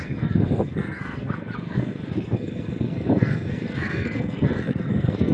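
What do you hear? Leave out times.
Crows cawing repeatedly over faint distant voices.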